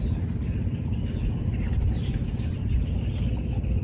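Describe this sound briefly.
Small birds chirping again and again in short high calls, over a steady low rumble.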